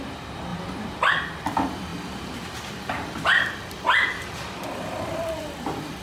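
A dog barking sharply: once about a second in and twice more around three and a half seconds in, with a few softer barks between. Under the barks, electric dog clippers run steadily on the terrier's paw.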